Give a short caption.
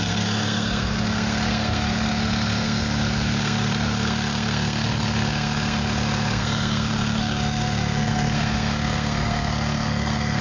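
Mamod TE1A toy live-steam traction engine running steadily under steam, its single oscillating cylinder working fast.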